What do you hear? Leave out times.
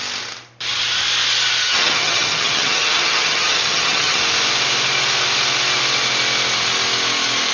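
Corded hammer drill boring into a concrete floor with a masonry bit, running steadily in three runs.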